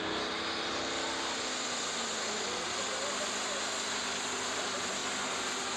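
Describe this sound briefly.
Pro stock pulling tractor's turbocharged diesel engine running hard under full load as it drags the weight-transfer sled down the track.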